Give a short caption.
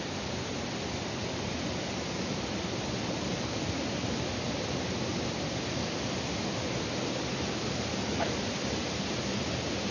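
Fast-flowing, swollen stream rushing over low cascades and a small waterfall.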